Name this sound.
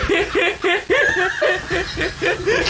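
laughter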